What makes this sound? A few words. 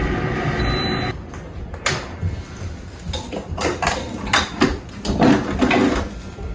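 air fryer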